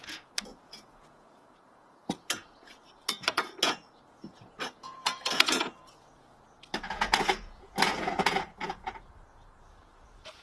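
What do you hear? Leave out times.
Camp-kitchen gear being handled: irregular metal knocks, clinks and clatter as aluminium storage boxes are opened and a saucepan is set on a camp stove.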